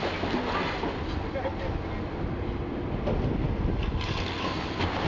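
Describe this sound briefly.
Liebherr high-reach demolition excavator working a hydraulic crusher into a brick building: a steady diesel engine drone under a continuous clatter and crunch of breaking masonry and falling rubble.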